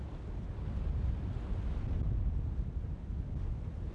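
Strong wind buffeting the microphone in a steady, gusty low rumble, over the wash of breaking surf.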